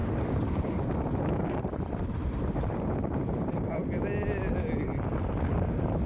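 Wind buffeting the microphone over the steady running of a motorbike riding along a rough road. A faint wavering pitched sound comes in about four seconds in.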